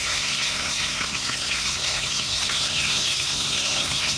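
Pork belly cubes sizzling steadily in their own rendered fat, with no oil added, as they fry crisp in a stainless electric skillet, with a few small pops.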